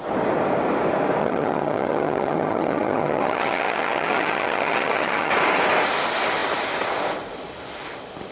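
Oxy-fuel cutting torch hissing as it trims the corners off a quarter-inch steel flat bar. The hiss gets louder and sharper for about two and a half seconds midway, then settles lower near the end.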